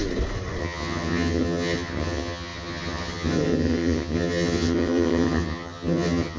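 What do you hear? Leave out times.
Yamaha YZ250 two-stroke single-cylinder engine ridden hard, heard from on the bike, its pitch climbing and dropping again and again as the throttle is opened and closed through the trail.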